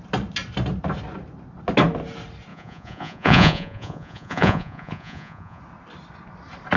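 Plywood sink top being set down and pressed into a steel swing-out kitchen frame: several knocks and thumps of board on metal, the two loudest about three and a half and seven seconds in, some with a short metallic ring.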